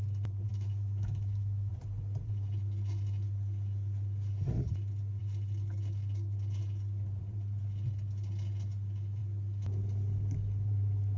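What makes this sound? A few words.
electric motor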